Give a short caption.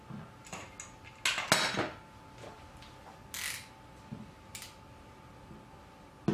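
Irregular clinks and knocks of stainless steel kitchen tools, a grater and a knife, being handled and set down on a wooden tabletop while vegetables are cut.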